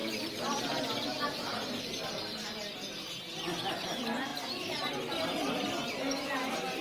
pet shop birds in Madrid Spain
recording made in a pet shop of birds in Madrid Spain